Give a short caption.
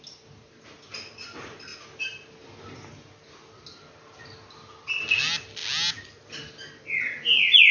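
A caged trinca-ferro (green-winged saltator) singing loud phrases, five in all, each a quick run of four or five downslurred whistled notes.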